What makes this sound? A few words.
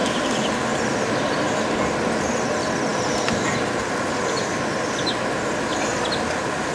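traffic rumble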